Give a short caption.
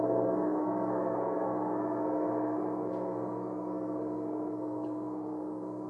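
Large rimless flat gong ringing with a dense howling drone of many sustained overtones.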